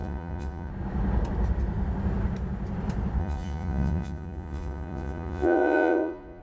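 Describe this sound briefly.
GE AC44CW diesel locomotives running close past with a steady low engine rumble.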